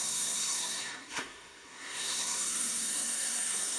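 Tree VMC 1050 machining center's spindle whining steadily. It winds down and fades about a second in, gives a sharp click, then spins back up to a steady, higher-pitched whine, showing a change to a faster spindle speed.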